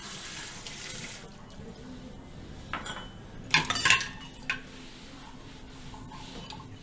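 Water running from a tap into a sink for about a second and a half, then dishes and glassware clinking as they are handled, over a steady low hum.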